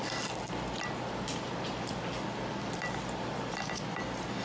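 Steel knife and fork scraping and clinking against a ceramic plate while a steak is cut. A few short, sharp clinks with a brief ring: about a second in, at three seconds, and twice near the end.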